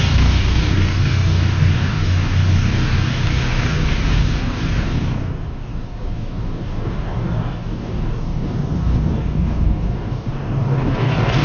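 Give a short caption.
Automatic tunnel car wash heard from inside the car: a steady low rumble of the wash machinery.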